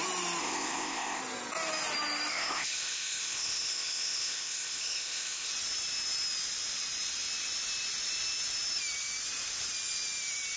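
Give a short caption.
Handheld electric router running at high speed with a steady high-pitched whine, its bit cutting a carved pattern into a wooden door panel.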